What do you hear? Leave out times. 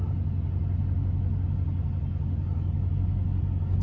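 LLY Duramax 6.6-litre V8 turbodiesel starting up and running.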